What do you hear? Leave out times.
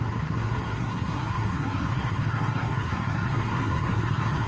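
Wood-Mizer LT40 hydraulic portable band sawmill running, its engine humming steadily as the band blade saws through a knotty pine log.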